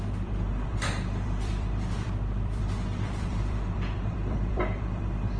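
Metal clanks as a grill pan is handled at the oven, one about a second in and another shortly before the end, over a steady low hum from a kitchen appliance.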